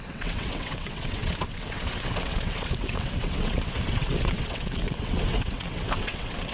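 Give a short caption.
Heavy rain and hail pelting the ground in a thunderstorm, with wind noise on the microphone.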